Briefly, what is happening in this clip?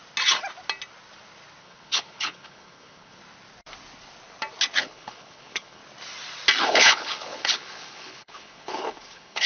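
Metal spatula scraping and clattering against a large wok as noodles, bean sprouts and chives are stir-fried, in irregular strokes over a light sizzle.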